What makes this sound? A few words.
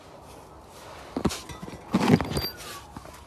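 hand tools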